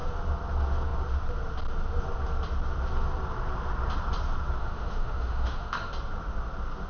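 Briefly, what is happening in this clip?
Irizar i2e battery-electric city bus standing at a stop, with a loud, steady rumble and hum.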